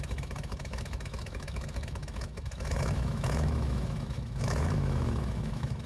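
1968 Ford F100 pickup engine idling shortly after a cold start, its exhaust pulsing rapidly. It swells louder twice, about three seconds in and again about five seconds in, as the engine is briefly revved.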